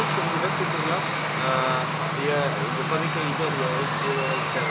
Manchester International Airport - The Airport Pub
A pub called The Airport, just on the side of the runway 23R, Manchester International Airport.